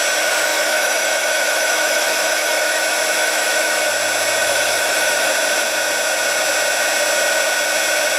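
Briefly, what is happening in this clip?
Embossing heat gun running steadily, its fan blowing a constant rush of air with a steady whine, drying acrylic modeling paste on a paper tag.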